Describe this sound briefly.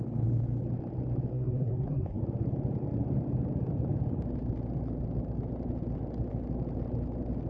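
Truck's diesel engine and road noise heard from inside the cab as it pulls onto the highway and gathers speed.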